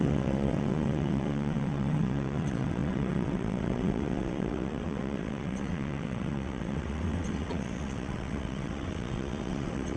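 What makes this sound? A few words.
excavator engine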